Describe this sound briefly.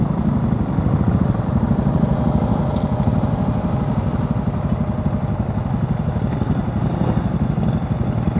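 Enduro motorcycle engine idling steadily with a low rumble.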